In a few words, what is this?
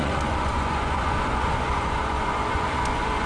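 leaf blower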